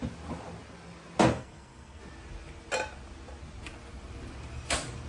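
A handful of sharp knocks and clatters, spaced about a second or more apart, the loudest about a second in, over a low steady hum.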